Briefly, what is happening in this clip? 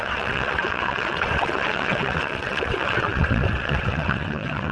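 Water rushing and splashing past a small sailing catamaran's hulls as it moves through choppy river water, with wind buffeting the microphone.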